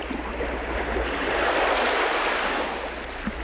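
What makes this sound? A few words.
water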